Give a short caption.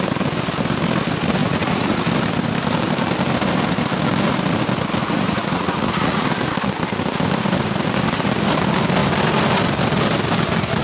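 A massed fireworks barrage: countless firecrackers and shells bursting in rapid succession, so close together that the bangs merge into one continuous, unbroken crackle.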